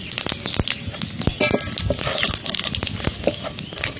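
Whole cumin seeds and dried red chillies crackling and spluttering in hot oil as a tempering, a dense, irregular run of sharp pops.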